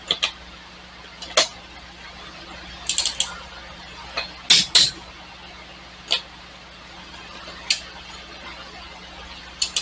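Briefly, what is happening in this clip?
Torque wrench on a car's wheel lug nuts, being tightened to 100 ft-lb: about fifteen sharp ratchet clicks, some single and some in close pairs, scattered unevenly.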